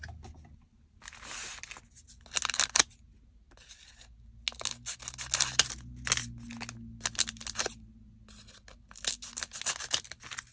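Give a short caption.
Foil-wrapped trading card packs crinkling and rustling as they are handled, with cardboard from the box tray scraping and sliding, in short irregular bursts.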